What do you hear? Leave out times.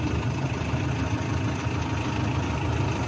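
Forklift engine running under load, its revs rising and falling a few times.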